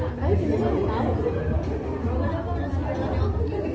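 Indistinct chatter of several voices talking over one another, steady throughout.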